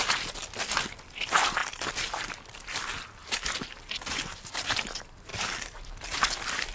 steps on wet area
Steps with rubber boots on a wet field.
Close up.
Differents soils, wet field, puddle, path with fallen leaves.
France jan2023
Recorded with schoeps cMC6 MK41
recorded on Sounddevice mixpre6
boots, countryside, feet, field, Field-recording, footstep, footsteps, meadow, rubber, soil, step, steps, walk, walking, water, wet